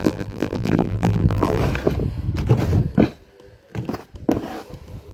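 Hard pieces of chicharon (pork rind) rattling and clattering against a wire mesh strainer as it is shaken, in a dense run for about three seconds, then a few scattered knocks.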